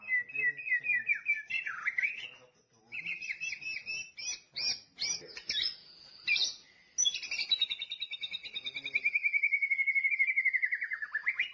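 White-rumped shama (murai batu) singing: loud, rapid trilled phrases with higher notes over them, then a long fast trill that slowly drops in pitch before stopping about eleven seconds in.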